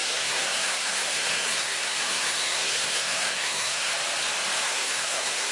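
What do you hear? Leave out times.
Several battery-powered Plarail toy trains running together on plastic elevated track: their small motors and gears running steadily.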